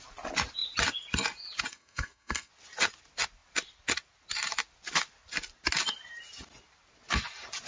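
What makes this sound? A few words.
hoe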